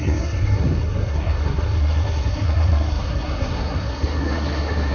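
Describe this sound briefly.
MBTA commuter rail bilevel coaches rolling past at speed, a heavy steady rumble of wheels on the rails.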